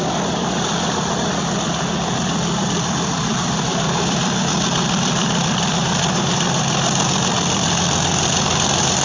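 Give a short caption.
Class 37 diesel locomotive's English Electric V12 engine working under power with a high turbocharger whistle as it passes.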